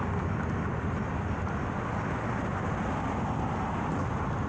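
Steady outdoor street noise: a continuous low rumble of road traffic, with no single event standing out.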